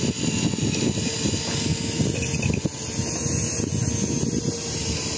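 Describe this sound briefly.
Steady motor hum holding one pitch, over a rough rushing noise.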